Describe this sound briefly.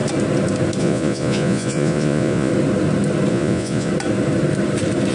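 Egg-coated slices of kue keranjang (sweet sticky rice cake) sizzling as they shallow-fry in oil in a nonstick pan, with scattered sharp crackles and pops over a steady low hum.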